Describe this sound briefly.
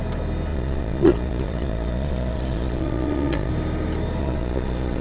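Kioti DK6010 tractor's diesel engine running steadily while its Kioti KB2485 backhoe digs, with a hydraulic whine that comes and goes as the controls are worked. Scattered sharp knocks and scrapes of the steel bucket against rock and roots.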